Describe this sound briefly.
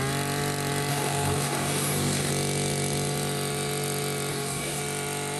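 Small brush cutter engine, already warm, running fast and steady.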